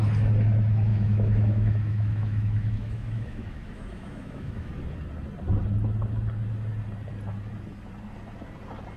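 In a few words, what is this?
car engine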